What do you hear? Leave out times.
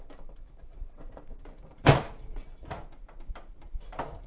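Side panel of a large computer tower case being worked loose by hand to slide it off: a series of knocks and clicks as the panel shifts against the frame.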